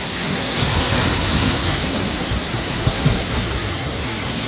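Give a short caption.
Strong hurricane wind rushing through trees and buffeting the microphone.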